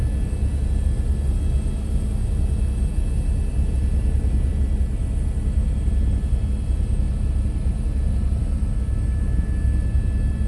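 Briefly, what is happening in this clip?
Steady aircraft cabin noise: a deep, even engine and airflow rumble with faint high-pitched steady whines over it, heard from inside the cabin.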